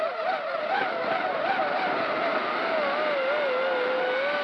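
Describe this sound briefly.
A drone's motors and propellers whining, picked up by its onboard camera.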